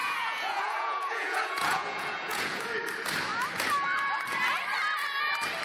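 Crowd cheering and shouting, many voices whooping and yelling at once, with repeated thuds from steppers' feet stomping on the floor.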